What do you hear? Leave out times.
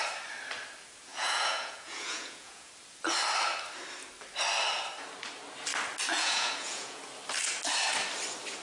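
A woman breathing hard during push-ups.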